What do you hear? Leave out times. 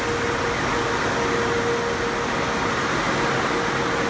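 Tunnel car wash machinery running: a steady rushing of high-pressure water spray over a constant, single-pitched motor or pump hum that wavers slightly.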